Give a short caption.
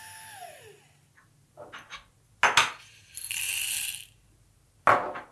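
Coffee beans and lids being handled at a small grinder: a click, a scraping slide with a falling squeak, sharp knocks, and a brief rattle as espresso beans are poured into the hopper of the Option-O Lagom Mini.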